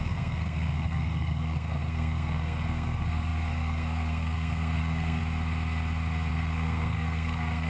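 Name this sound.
airplane engine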